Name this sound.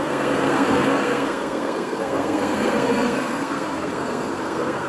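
vacuum cleaner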